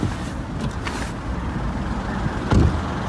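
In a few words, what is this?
car door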